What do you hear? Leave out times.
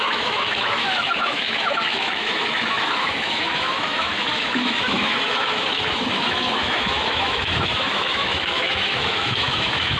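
Steady rushing and splashing of water in a catfish pond whose surface is churned by a dense crowd of catfish.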